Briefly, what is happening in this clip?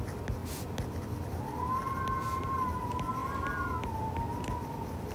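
A stylus tapping and scratching on a tablet screen while handwriting, in short clicks.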